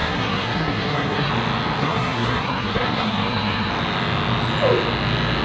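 Corded electric grooming clippers running steadily as they shave a dog's thick curly coat.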